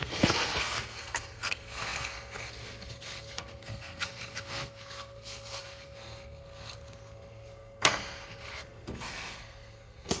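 Heavy awning fabric rustling and sliding over the sewing machine's metal table as it is smoothed flat by hand, with a few sharp clicks, one about half a second in and two near the end, over a faint steady hum.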